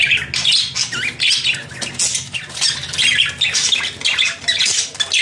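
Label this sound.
budgie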